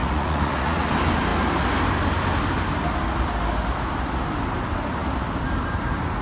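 Steady road traffic noise from passing cars, swelling slightly a second or two in.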